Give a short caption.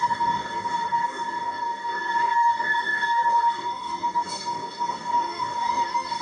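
Freight train wagons rolling slowly past, their steel wheels squealing with a steady high-pitched whine of several tones held at once over a low rumble.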